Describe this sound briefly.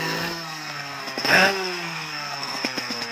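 Yamaha RX-King's single-cylinder two-stroke engine, in drag-race tune, revving up and down several times.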